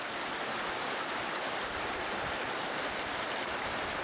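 Shallow brook running over rocks, a steady rush of water. In the first two seconds a small bird repeats a short high chirp about three times a second.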